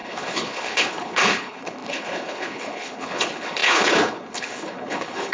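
Large cardboard box being torn open by hand: scraping and ripping of the cardboard flap, loudest about three and a half seconds in. Near the end comes a short, loud, high-pitched squeal that rises and levels off.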